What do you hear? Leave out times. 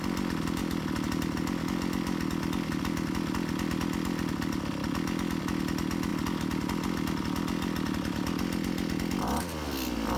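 Two-stroke petrol brush cutter pull-started: a few short tugs on the starter cord.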